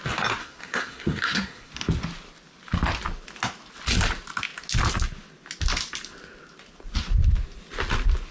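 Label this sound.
footsteps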